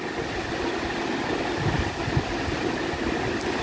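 Steady low background hum of room noise, with no distinct events standing out.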